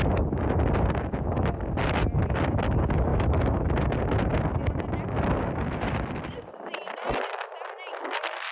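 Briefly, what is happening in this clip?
Strong wind buffeting the microphone in gusts of about 40–50 km/h.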